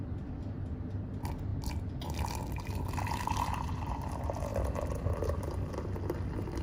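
Water poured in a thin stream into a ceramic mug onto instant coffee powder, starting a little over one and a half seconds in, with the tone of the pour slowly sinking as the mug fills. A few faint clicks come before it.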